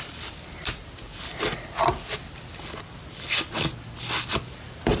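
Blue slime being kneaded, pressed and pulled by hand on a tabletop, giving scattered short sticky pops and crackles, with a sharper click near the end.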